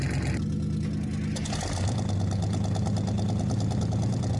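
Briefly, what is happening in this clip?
Ford LTD's straight-piped, true-dual-exhaust 302 small-block V8 running loud at the tailpipe and being revved, its note stepping up and down several times.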